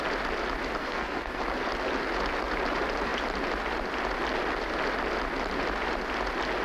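Audience applauding: a steady, dense patter of many hands clapping, with a low steady hum beneath.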